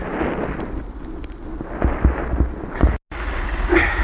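A bicycle riding over a rough gravel path: tyre crunch and rumble with irregular knocks and rattles from the bike as it hits bumps. The sound drops out for a moment near the end.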